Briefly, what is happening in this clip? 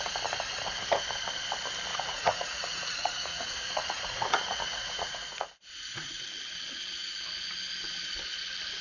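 Lego Technic walker robots' electric motors and plastic gear trains whining steadily, with many sharp plastic clicks from the gears and leg linkages.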